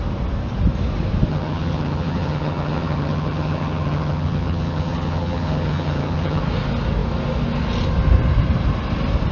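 Wind rumbling on the microphone over a steady hum of street traffic, with gusts swelling about a second in and again near the end.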